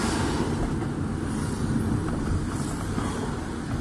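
Road noise inside a moving car's cabin: a steady low rumble of engine and tyres, with a few brief swells of hiss.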